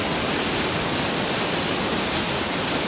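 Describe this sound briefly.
Steady, unbroken rush of a mountain brook cascading down a waterfall and over boulders.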